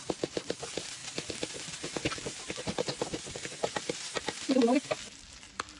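Wooden spatula stirring and scraping fried rice in a steel wok: rapid clacks against the metal, several a second, over a steady sizzle. The stirring stops about five seconds in, just after a brief pitched sound, the loudest thing here.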